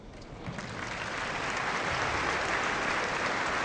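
Applause, many hands clapping, building up over the first second and then holding steady.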